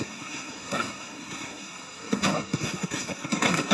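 Radio ghost box (spirit box) sweeping through stations: steady static hiss broken by short, chopped snatches of broadcast audio, several times in a few seconds.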